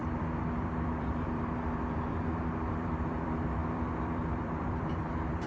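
Steady cabin noise of a jet airliner in cruise: an even drone of the turbofan engines and rushing airflow with a low hum, heard from inside the cabin.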